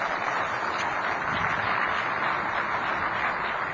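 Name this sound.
applause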